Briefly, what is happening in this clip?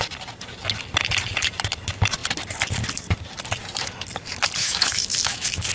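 Plastic shrink-wrap label and a thin foil layer being peeled off a AA lithium-ion battery by hand: irregular crinkling and crackling with many quick ticks.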